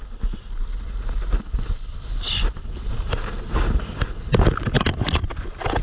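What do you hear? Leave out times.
Wind rumbling on the microphone, with repeated splashing and rushing water as a stand-up paddleboard is paddled hard onto a wave.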